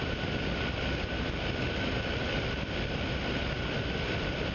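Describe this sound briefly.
Ultralight trike in flight with the engine throttled back to idle for a power-off descent: a steady rush of wind and engine noise. A thin, steady whine sits over it.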